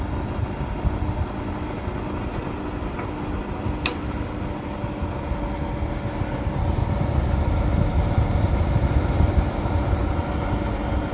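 Old electric heater with coiled resistance wires running: a steady low rumble with a faint hum. A sharp click comes about three and a half seconds in.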